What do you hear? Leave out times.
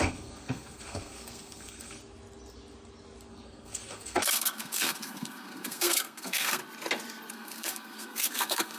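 Metal tools scraping and clanking against the steel of a wood-fired boiler as its ash is raked and shovelled out.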